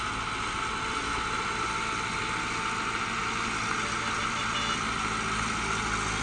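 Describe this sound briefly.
SHANTUI crawler bulldozer's diesel engine running steadily as the dozer pushes soil with its blade.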